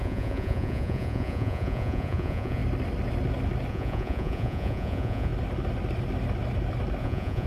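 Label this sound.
meat grinder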